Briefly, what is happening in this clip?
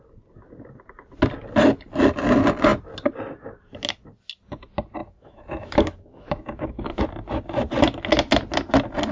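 Pen-style hobby knife cutting and scraping at packing tape inside a cardboard box, with irregular clicks, scrapes and crinkles.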